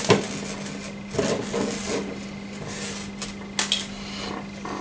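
Hands handling a finished fishing rig, a lead weight with a wire spring feeder on line, on a wooden tabletop: a sharp knock at the start, then scratchy rustling of line and fingers on the table with a few light clicks.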